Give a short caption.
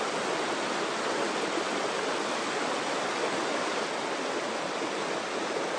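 Shallow mountain stream rushing over rocks in small cascades: a steady, unbroken rush of water.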